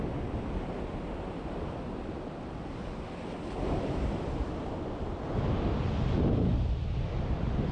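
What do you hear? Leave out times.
Surf breaking on a beach, with wind buffeting the microphone.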